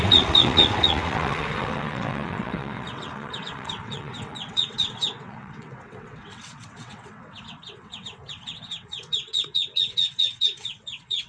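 Ducklings peeping: runs of short, high, downward-slurred calls, several a second, briefly at the start, again about three and a half seconds in, and most densely over the last three seconds.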